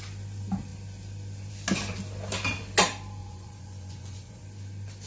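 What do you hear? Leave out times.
A metal turner and other kitchen utensils knocking and clinking against a nonstick frying pan as fried bread is lifted out. There are a few scattered clinks.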